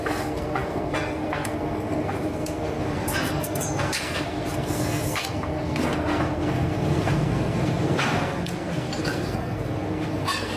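Metal clinks and knocks from steel tube and fittings being set and shifted on a hand-operated pipe bender, irregular and scattered, over a steady low hum.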